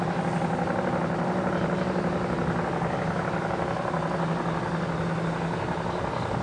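Diesel locomotive engines of an approaching freight train (Norfolk Southern SD70ACEs) running steadily in the distance. The sound is a low, even engine drone with a rapid pulse.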